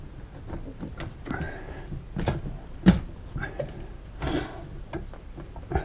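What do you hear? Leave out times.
Copper pipe fittings and hand tools being handled.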